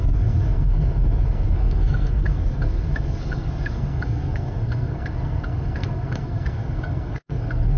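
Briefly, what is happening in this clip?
Steady low rumble of a car driving slowly, heard from inside the cabin.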